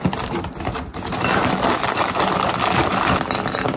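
Frozen vegetable pieces (broccoli, cauliflower, carrot and green beans) clattering onto a ceramic plate as they are shaken out of plastic bags: a dense patter of small hard clicks with the bags crinkling. Scissors snip the bag open near the start.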